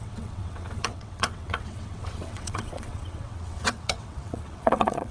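Plastic fuel tank of a Honda FG100 mini tiller clicking and knocking against its metal mounting bracket as it is pushed forward to snap into place: a dozen or so scattered sharp clicks, the loudest about four seconds in, and a short rasping scrape about five seconds in.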